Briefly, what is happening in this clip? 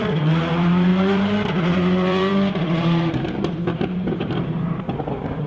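Rally cars' engines driven hard through corners, each rising in pitch under acceleration and dropping at the gear changes and lifts, one car after another, with some tyre squeal.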